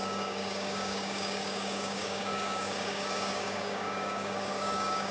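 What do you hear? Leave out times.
Diesel engine of a tracked logging machine running steadily on a steep slope, with a warning alarm beeping at an even pace throughout.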